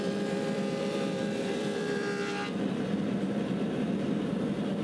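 Woodmaster 725 planer with a helical cutterhead running and planing a sycamore board, a steady motor hum under a whining cut. The cutting whine stops abruptly about halfway through, leaving the machine running without load.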